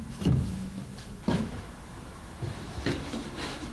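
Folded sweaters and sweatshirts being set into a wooden dresser drawer and patted flat by hand: soft fabric rustling with a few light knocks against the drawer.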